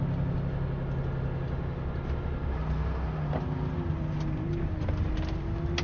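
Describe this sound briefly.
Volvo FH460 LNG truck's six-cylinder gas engine running steadily under way, heard from inside the cab as a low, even hum over road noise.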